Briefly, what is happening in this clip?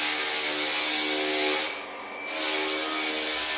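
Electric drum floor sander running across old wooden floorboards: a steady motor hum under the hiss of the sanding drum on the wood.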